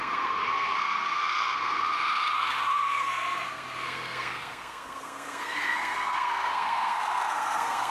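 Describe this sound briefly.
Small road cars driven on the limit through track corners, tyres squealing several times over their engines as they pass.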